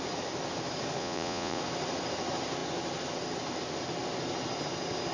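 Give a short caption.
Turbine helicopter idling on the pad with its main rotor turning: a steady running sound with a thin high whine over it, unchanging throughout.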